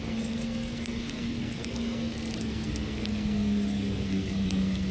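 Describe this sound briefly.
A steady low engine drone over a low rumble.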